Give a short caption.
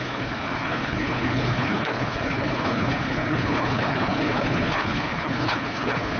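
Fire engine running steadily with a low hum, its pump working at a rectory roof fire. Sharp knocks cut through it.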